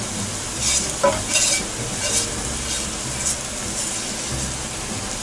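Cooked minced chicken-and-pork scraped with a spatula from a frying pan into a hot pot of oil and toasted curry powder, scraping and sizzling. There is one sharp metallic clink of utensil on pan about a second in.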